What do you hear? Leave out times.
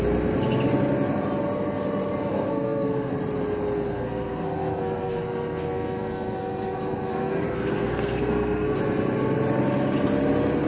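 Inside a Mercedes-Benz O 530 Citaro city bus: the OM 906 hLA inline-six turbodiesel running under way with road and tyre noise.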